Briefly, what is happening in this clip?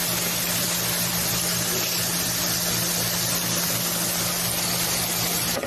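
Patties sizzling steadily in hot frying oil in a pan.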